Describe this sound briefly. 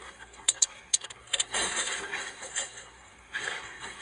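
Metal spanner clicking and scraping on the fuel injection pump drive gear nut as it is tightened: irregular sharp clinks with short bursts of grinding between them.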